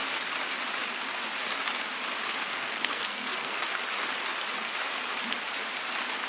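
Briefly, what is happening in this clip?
Steady rain: an even hiss with scattered ticks of individual drops.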